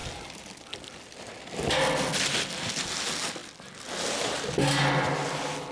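Stainless steel fire pit set down on a wooden table, with its plastic wrap rustling as it is pulled off. Two sharp knocks about a second and a half apart, near the end, leave the steel drum ringing.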